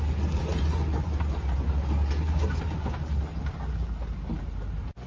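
Maruti Suzuki Gypsy's engine running at low speed, heard from inside the cab, a steady deep hum with scattered light ticks and rattles. It cuts off abruptly near the end, giving way to a quieter vehicle sound.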